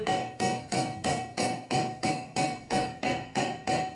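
Small hammer tapping on metal over an anvil stake in an even rhythm, about three strikes a second, each strike ringing with a clear metallic tone.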